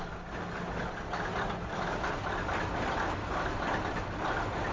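A train moving past close by: a steady noise of its wagons running on the rails, with a faint low hum underneath.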